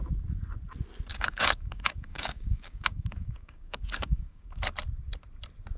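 Metal hooks and jig heads clicking and rattling against the hard plastic compartments of an open tackle box as fingers sort through them: many irregular sharp clicks over a low rumble.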